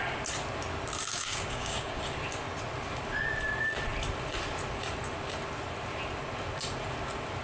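A bite into a whole raw red onion, a crisp crunch about half a second in, followed by quiet chewing with a few soft clicks. A brief high squeak comes near the middle.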